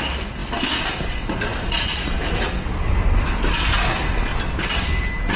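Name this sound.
footsteps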